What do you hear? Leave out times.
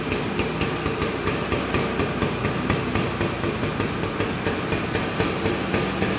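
Chaparral Model 300 snowmobile's small fan-cooled two-stroke engine running at idle just after starting, with a rapid, uneven pulsing.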